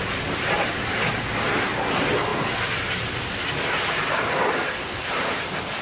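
High-pressure washer lance jetting water onto the steel underside of a tipped-up dump truck bed: a steady rushing spray on the metal.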